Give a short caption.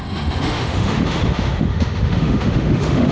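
Strong wind buffeting the microphone, a steady rumbling rush that rises and falls in gusts, as it blows through a field of tall flowering grass.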